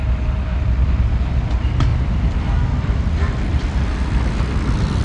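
Street ambience: a steady low rumble of road traffic.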